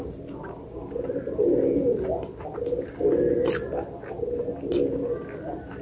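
A dove cooing over and over, its low hooting coos coming about once a second. Faint clicks and chewing come from food being eaten by hand.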